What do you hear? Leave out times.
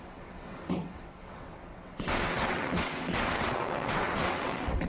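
A matchstick chain and firecrackers igniting: a few early clicks.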